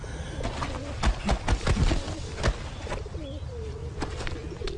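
Birds cooing in soft wavering calls, with a run of sharp knocks that are loudest between about one and three seconds in.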